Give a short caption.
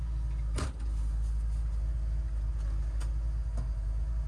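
Chevy 350 V8 started with the key: a few clicks.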